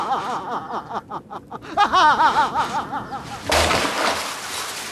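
A man cackling with wild, maniacal laughter in quick pulsing bursts that trail off, then break out again about two seconds in. Near the end a sudden rasping, scraping noise starts.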